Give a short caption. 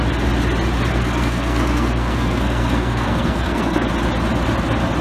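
Fireboat Three Forty Three's diesel engines running steadily close by as it manoeuvres to dock, a deep, even hum with a broad wash of noise over it.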